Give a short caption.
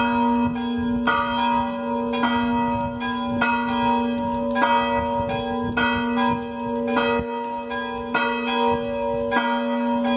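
Two church bells, tuned to G and B-flat, swinging and ringing together in a full peal.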